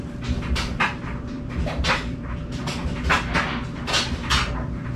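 Short breathy puffs, about two or three a second, like panting, over a low steady hum.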